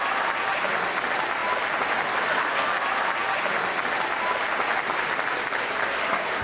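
Stand-up comedy audience applauding, a steady, dense clapping.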